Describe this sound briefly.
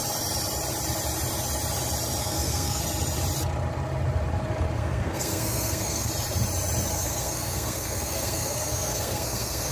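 Car engine idling with a steady hiss of refrigerant venting from the air-conditioning low-pressure port through a recharge gauge hose, bleeding old gas out to bring the system pressure down before recharging.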